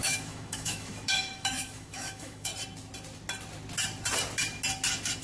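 A metal spoon scraping and knocking against a stainless steel sauté pan as food is scraped out onto a plate: a dozen or so irregular clinks and scrapes, some leaving a brief ring from the pan.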